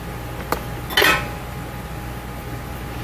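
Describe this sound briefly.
A spoon and other utensils clinking against a glass bowl and the counter: a faint click.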